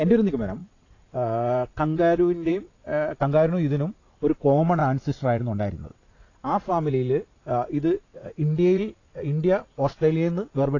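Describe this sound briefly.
A man talking in an interview, with a steady high-pitched chirring of crickets behind his voice.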